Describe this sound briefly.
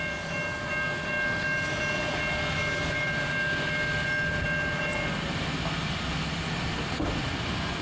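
Approaching MARC commuter train.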